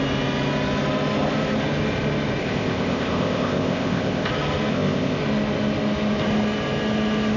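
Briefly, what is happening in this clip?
Motorcycle engine running while being ridden, its pitch drifting slowly up and down with throttle and speed.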